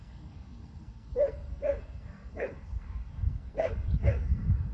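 A dog barking five times, three quick barks then a pause and two more, over a low rumble.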